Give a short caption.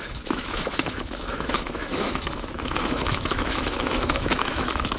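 Mountain bike descending rough singletrack: a constant clatter of tyres over stones and the chain and frame rattling, over a steady low rumble.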